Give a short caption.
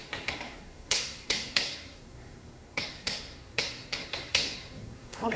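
Chalk writing on a blackboard: a couple of dozen short, sharp scratching and tapping strokes in uneven bursts as a phrase is written letter by letter.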